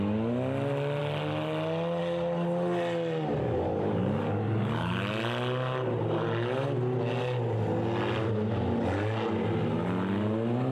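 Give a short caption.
Several stock front-wheel-drive race cars' engines revving hard and easing off as they race in a group, their overlapping pitches repeatedly rising and falling.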